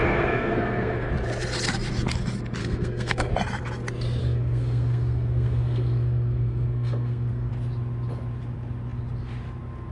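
Scrapes, clicks and knocks of MDF enclosure panels and clamps being handled, clustered about one and a half to four and a half seconds in, with a few fainter clicks later, over a steady low hum.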